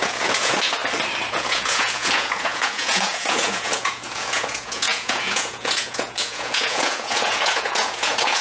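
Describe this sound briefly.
A stiff clear plastic blister pack for a Shopkins Shoppies doll being handled and pried open: dense crackling, crinkling and sharp clicking of the plastic, with a couple of brief pauses.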